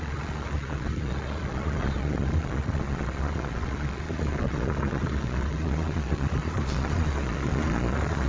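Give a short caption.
Steady wind buffeting the microphone over the noise of a moving vehicle, a loud, constant rumble with no clear pauses.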